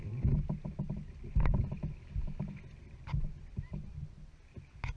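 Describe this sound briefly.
Wooden canoe moving into reedy shallows: water lapping against the hull, with irregular knocks and bumps on the wood.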